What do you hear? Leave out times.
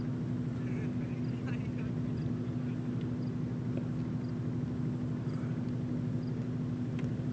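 A steady low hum with faint distant voices.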